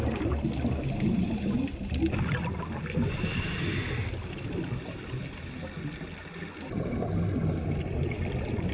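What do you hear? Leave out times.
Scuba breathing heard through an underwater camera housing: a muffled low rumble of exhaled bubbles in two long stretches.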